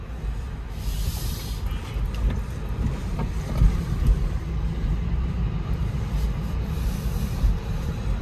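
Steady low road and tyre rumble inside a Tesla electric car's cabin as it drives slowly, with no engine note.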